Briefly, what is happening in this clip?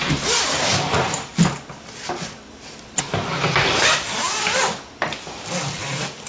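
The expansion zipper of a hardshell suitcase being unzipped in a few rasping pulls, with the plastic shell knocking and rubbing on a wooden table as the case is turned.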